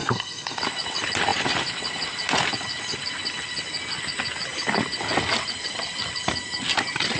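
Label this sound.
stalk cutting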